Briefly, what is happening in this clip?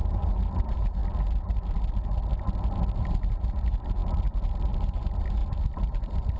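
Steady low rumble of wind buffeting a microphone while riding a road bicycle at speed, mixed with tyre and road noise and an occasional faint click.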